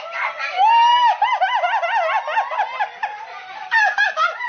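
High-pitched laughter, a quick run of repeated 'ha-ha' pulses, loudest about a second in and tailing off in the second half.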